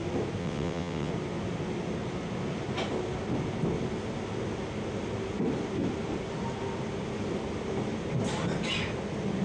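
TER regional train running, heard from inside the passenger carriage: a steady rumble with scattered sharp knocks and clicks from the track, coming more often near the end.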